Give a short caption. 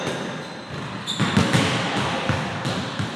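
Basketballs bouncing on a hardwood gym floor: irregular thuds in quick succession, with short high squeaks from sneakers on the floor now and then.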